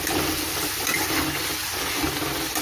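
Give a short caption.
Metal spatula stirring and scraping in a metal kadai, with sharp clinks against the pan several times, while onions, tomatoes and ginger-garlic paste fry in oil with a steady sizzle.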